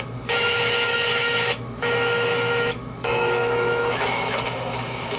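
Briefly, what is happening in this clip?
AM radio demodulated by a Stanford Research Systems SR844 RF lock-in amplifier, played through a small amplified speaker as the tuning is stepped. Reception is weak on a scrap-of-wire antenna.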